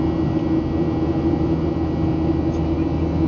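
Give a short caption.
Cabin noise of a Boeing 737-800 climbing after take-off: the steady drone of its CFM56 turbofan engines and the rushing air, with a low hum and several thin, steady high whining tones over it.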